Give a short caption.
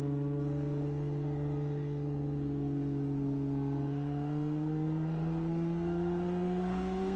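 A 1995 Toyota Soarer's single-turbo 2JZ straight-six, heard from inside the cabin while driving.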